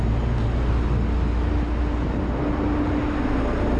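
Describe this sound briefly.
Steady, loud drone of a container ship's machinery inside the steel cargo hold: a low hum with a steady mid-pitched tone above it.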